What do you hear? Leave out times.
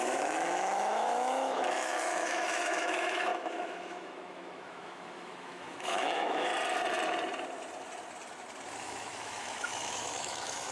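A C6 Corvette's V8 revving hard as the car accelerates away, pitch climbing in loud sweeps.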